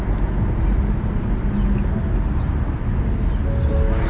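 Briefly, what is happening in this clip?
Car driving along a city street, heard from inside: steady low engine and road rumble.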